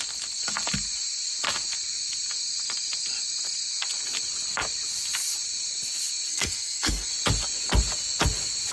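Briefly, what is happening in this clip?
Steady shrill chorus of insects, crickets or cicadas, with scattered sharp knocks.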